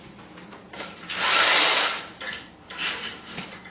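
Window blinds being pulled open: one long, loud rushing pull about a second in, followed by three shorter ones.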